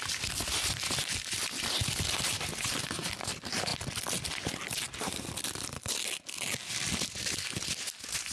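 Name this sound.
banknotes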